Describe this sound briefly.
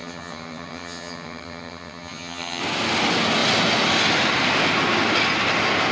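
Passenger train coaches passing close by, the wheels rolling steadily on the rails.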